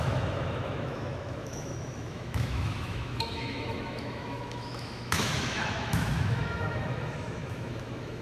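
Volleyball rally in a gym: several sharp slaps of hands striking the ball, the loudest about five seconds in, echoing in the hall, with players' voices calling out.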